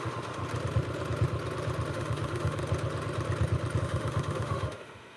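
Electric home sewing machine stitching at speed: the motor hum under a fast, even rhythm of needle strokes, which stops abruptly about four and a half seconds in.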